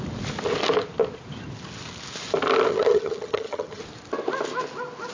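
Black olives and olive leaves being handled by hand while sorting: leaves rustling and olives clattering, in a few short bursts about half a second in and again about two and a half seconds in.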